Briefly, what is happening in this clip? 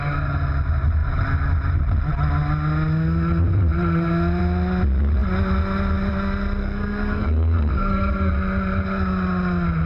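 ROK 125cc two-stroke kart engine at racing speed, heard from on board the kart. Its pitch climbs steadily on the straights and drops sharply when the driver lifts for corners, again and again, over a steady low rumble.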